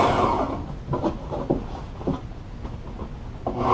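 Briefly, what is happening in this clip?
Heavy-duty portable sewing machine stitching pleats in a foam-backed upholstery panel.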